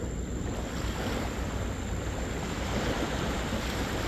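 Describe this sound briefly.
Wind blowing across the microphone with small surf washing onto the beach.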